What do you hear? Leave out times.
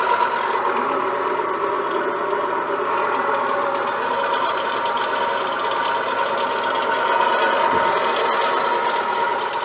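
Current CT300 CNC EDM drill running under power, giving a steady mechanical hum and buzz with a high steady whine.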